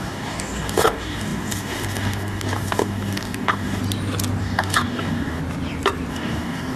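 A handful of sharp metallic clicks and clinks, the loudest about a second in, as the rotor of a vintage rotary fridge compressor is set back into its stator inside the cut-open steel housing. A steady low hum runs underneath.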